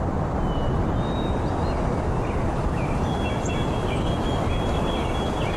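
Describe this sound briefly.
Natural outdoor ambience.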